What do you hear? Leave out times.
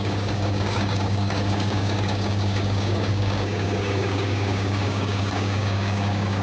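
Electric meat grinder running with a steady low motor hum while its auger crushes hard lollipops, with continuous crunching and crackling of breaking candy.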